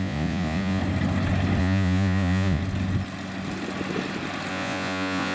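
Kubota DC70 rice combine harvester's diesel engine running steadily as it cuts rice, a low humming note that drops a little in level a little past halfway through.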